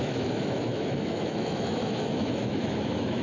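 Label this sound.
train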